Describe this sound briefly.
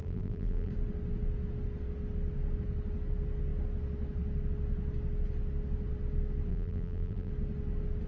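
Diesel passenger train heard from inside the carriage while running: a steady engine drone over a low rumble from the wheels and track.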